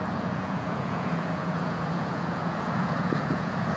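Steady low hum of distant traffic on the interstate highway bridge, heard across the floodwater.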